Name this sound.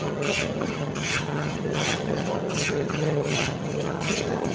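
hand plane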